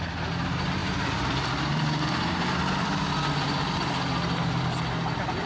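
Heavy six-wheeled military truck towing an artillery gun driving past close by, its diesel engine running with a steady low drone that is loudest about one and a half seconds in.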